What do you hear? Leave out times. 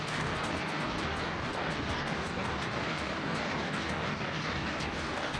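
Heavy wind rush on the microphone during a high-speed run on a Bajaj Pulsar RS200 motorcycle, its single-cylinder engine faintly heard beneath the steady wind noise.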